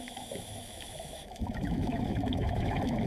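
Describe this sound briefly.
Scuba diver breathing through a regulator underwater.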